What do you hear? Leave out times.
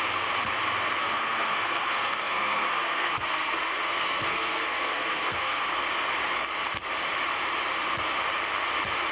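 Steady static hiss from a Uniden Pro 810e 40-channel CB radio's speaker as it is stepped across empty channels with no station heard, with faint clicks now and then.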